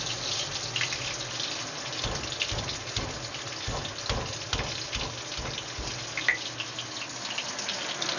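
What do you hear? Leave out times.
Stone pestle grinding chillies and spices in a stone mortar (ulekan and cobek), with a run of irregular knocking strokes in the later part, over a steady rushing hiss.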